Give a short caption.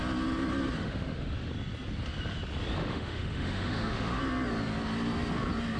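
Husqvarna adventure motorcycle engine being ridden off-road, the revs climbing and dropping again and again, with wind noise on the microphone.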